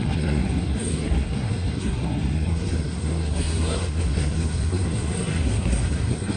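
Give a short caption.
Freight train cars rolling past close by: a steady, heavy rumble of steel wheels on rail.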